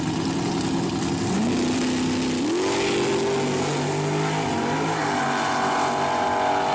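Race car engines at the drag strip start line, then launching at full throttle. The engine note rises sharply about one and a half seconds in and again about a second later as the cars pull away, then settles into a steadier, more distant drone.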